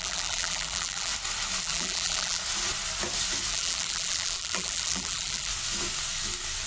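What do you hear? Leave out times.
Sliced onions and green chillies sizzling in hot oil in a kadai, stirred with a perforated steel skimmer that scrapes and clicks against the pan a few times. The vegetables have just gone into the oil and are starting to sauté.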